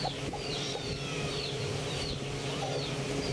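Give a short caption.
Many small birds chirping constantly.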